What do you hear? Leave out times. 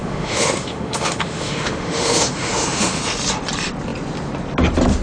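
Close-up eating sounds: slurping from bowls and chewing.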